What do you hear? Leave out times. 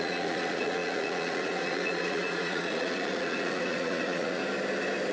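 Remote-control model tank driving, its sound unit playing a steady simulated tank engine through its speaker.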